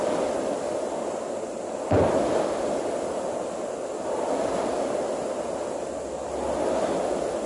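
Indoor rowing machine's air flywheel whooshing, swelling and fading with each stroke about every two seconds. A single sharp knock sounds about two seconds in.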